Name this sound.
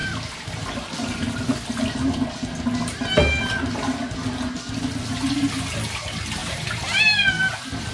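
cat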